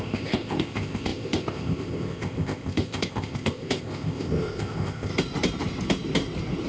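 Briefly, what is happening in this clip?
Two coupled Class 707 Desiro City electric multiple units pulling away and passing close by, their wheels clacking irregularly over rail joints and points above a steady rumble, with a faint whine from the electric traction motors.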